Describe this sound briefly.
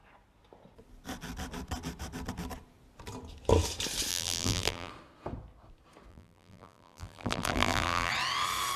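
Knocks and thuds of a rough wooden slab being handled on a workbench.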